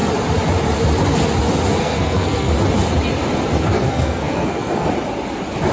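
Kyoto Municipal Subway train pulling out of an underground station, its wheels rumbling on the rails as the cars run past. The rumble fades near the end as the last car leaves into the tunnel.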